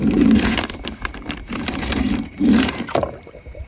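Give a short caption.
Die-cast Jackson Storm toy car pushed back and forth across paper on a table.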